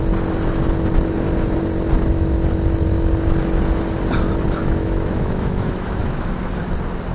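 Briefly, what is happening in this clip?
Motor scooter being ridden at a steady speed, its engine holding one even note under heavy wind rumble on the handlebar-mounted camera's microphone.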